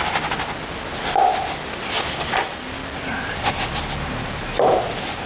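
Moulding sand being scooped and tipped into a wooden moulding flask, with a few sharp knocks of the scoop against the flask and sand, the loudest about four and a half seconds in, and a short rush of pouring sand near the end.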